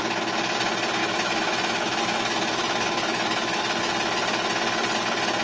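8mm film projector running: a steady, even mechanical clatter from its film-advance mechanism and motor.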